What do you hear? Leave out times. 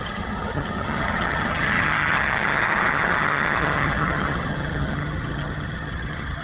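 A vehicle passing on the road.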